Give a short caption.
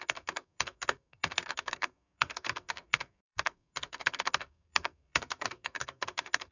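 Computer keyboard typing.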